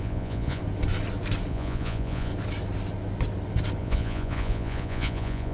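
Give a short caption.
Hands rolling bran bread dough into logs on a wooden board: soft rubbing and brushing strokes, with a couple of sharper knocks on the board.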